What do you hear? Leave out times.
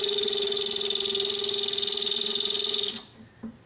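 Tiny electric motor built into a customised, mechanised Hot Wheels toy car, buzzing steadily at one fixed pitch.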